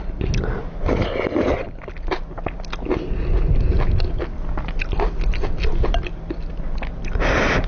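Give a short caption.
Close-up mouth sounds of a person eating wide noodles in broth: wet chewing and smacking clicks, broken by several long slurps as noodles are sucked in.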